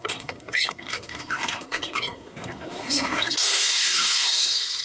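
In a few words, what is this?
circular saw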